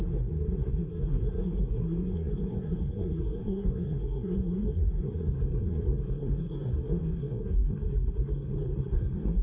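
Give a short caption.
Steady wind rumble buffeting the action camera's microphone as the bicycle rolls along at speed.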